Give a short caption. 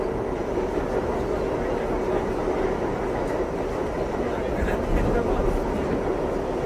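Inside an R68A subway car running through a tunnel: the steady noise of the moving train, its wheels on the rails, with no breaks or distinct clicks.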